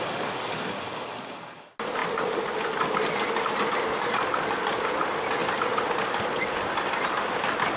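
G-gauge model trains running on outdoor track, a steady running sound with wheels clicking over the rail joints. The sound fades out and cuts off just before two seconds in, then comes back louder with a live steam Mikado locomotive hauling streamliner cars, a steady tone under the clicking.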